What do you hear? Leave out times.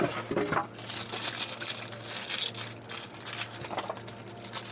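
Plastic packaging crinkling and rustling as it is handled, in irregular crackles with a few louder rustles.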